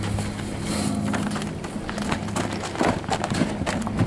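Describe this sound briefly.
Irregular crunching and rustling of footsteps in snow around a horse hay feeder.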